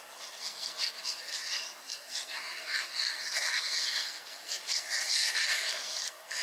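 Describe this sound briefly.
Needle tip of a precision glue bottle scratching and rubbing across the back of a cardstock cut-out as glue is traced on, in soft uneven strokes.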